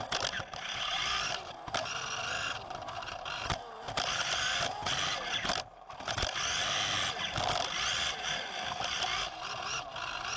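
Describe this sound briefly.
Onboard sound of a 1:10 electric 2WD off-road buggy racing: the electric motor and drivetrain whine rising and falling with throttle, tyres scrabbling on the track, and repeated sharp knocks from the chassis hitting bumps and landing jumps.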